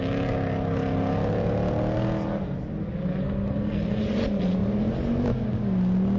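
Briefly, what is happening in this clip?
Several autocross racing cars' engines running hard on a dirt track.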